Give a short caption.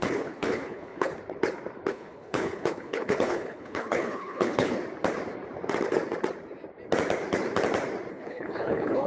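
Many aerial fireworks going off at once.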